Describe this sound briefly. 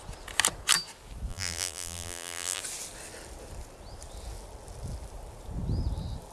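A few sharp metallic clicks and clacks from a Kidd Supergrade 10/22 rimfire rifle being handled and readied to fire.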